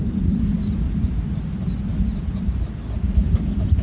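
A bird repeating short, high, falling notes about three times a second over a low wind rumble. Near the end, footsteps of a person and dogs pass close by.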